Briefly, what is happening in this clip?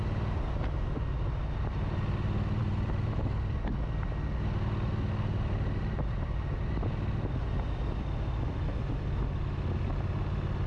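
Triumph Street Twin motorcycle engine, a parallel twin, running steadily through its exhaust, with its note shifting slightly a few times.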